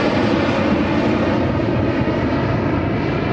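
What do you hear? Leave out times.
Embraer E-Jet regional airliner's twin turbofan engines at take-off power as it climbs away, a dense jet roar with a faint high whine that slowly fades as the aircraft recedes.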